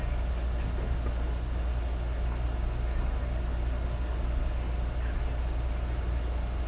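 Steady low electrical hum with hiss over it, unchanging throughout.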